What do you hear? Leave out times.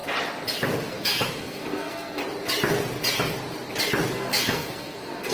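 Automatic CNC wire clothes-hanger forming machine at work.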